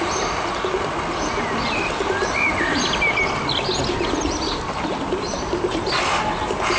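Birds chirping in short, quick notes that glide up and down, over a steady outdoor hiss. A short rush of noise comes near the end.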